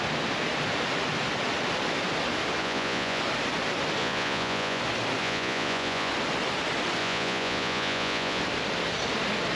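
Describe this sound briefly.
A waterfall, a steady, unbroken rush of falling water.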